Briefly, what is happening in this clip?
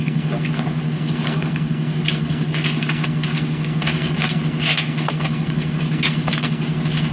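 Puppies' paws and claws pattering, scratching and clicking on paper pads and the pen floor in irregular, scattered bursts, over a steady low hum.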